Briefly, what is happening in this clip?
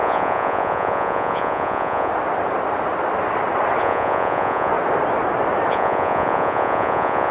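Steady, unbroken wash of sea surf breaking on the shore of a bay, with faint short bird chirps scattered high above it.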